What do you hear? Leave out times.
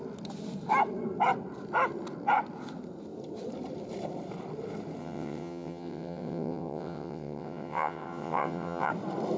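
A dog barking in short, sharp barks.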